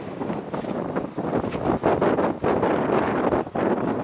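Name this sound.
wind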